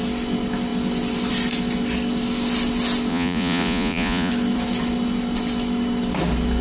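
A faint steady electrical hum with a few light taps, and one sharp thump about two-thirds of the way through.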